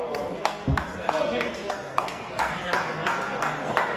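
Scattered, irregular hand claps from a small audience over low background chatter, with one low thump about a second in.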